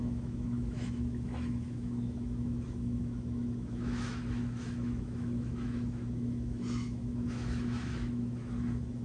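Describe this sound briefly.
Hampton Bay Wellston 44-inch ceiling fan running with a steady motor hum that pulses evenly.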